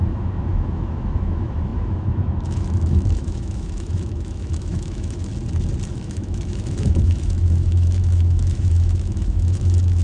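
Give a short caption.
Steady low road and engine rumble heard inside a moving car, with a faint steady whine while it is in the tunnel.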